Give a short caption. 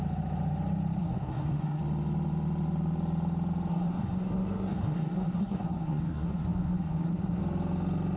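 Engine of a road vehicle under way, heard on board with steady road noise.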